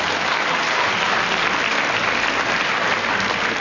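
Studio audience reacting with sustained laughter and applause, a dense steady wash of clapping and crowd noise.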